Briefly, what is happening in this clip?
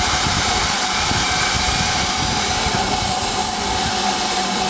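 Southern U class 2-6-0 steam locomotive No. 31806 standing with a steady hiss of steam.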